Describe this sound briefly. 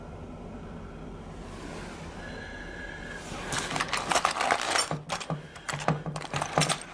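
Metal spoon lures and treble hooks clinking and jangling against one another in a plastic tackle box, in three bouts of rattling.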